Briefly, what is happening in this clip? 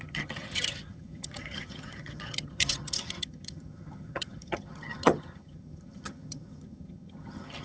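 Scattered light clicks and small rattles of fishing gear being handled in a small boat, over a steady low rumble.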